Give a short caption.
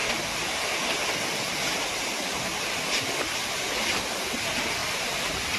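Cyclone-force wind blowing steadily through palm trees, with heavy buffeting rumble on the phone microphone.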